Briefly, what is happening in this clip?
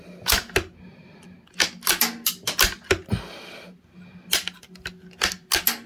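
Bolt of a CZ 452 bolt-action .22 rifle being worked over and over, a string of sharp metallic clicks and clacks in small clusters as it chambers and ejects .22 LR snap caps from a five-round magazine; it feeds them without a stoppage. A faint steady hum runs underneath.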